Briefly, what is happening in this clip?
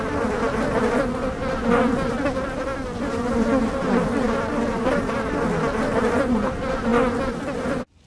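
Dense, steady buzzing of a swarm of insects, many wings droning together at once.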